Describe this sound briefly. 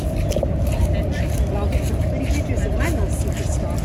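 Steady low outdoor rumble with faint voices of people talking in the background.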